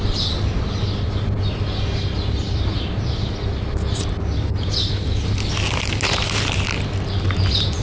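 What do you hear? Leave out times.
Small songbirds, which the uploader calls nightingales, chirping in the trees in quick, repeated short high notes.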